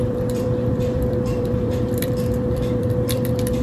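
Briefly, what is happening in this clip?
Crust of a freshly baked loaf crackling as it cools, with scattered, irregular faint ticks and pops. A steady low hum runs underneath.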